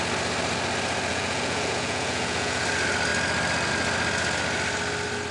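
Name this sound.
sawmill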